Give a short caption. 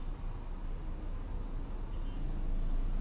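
Road traffic.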